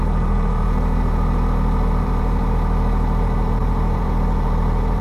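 Compact tractor engine running steadily under the operator, with an even low drone.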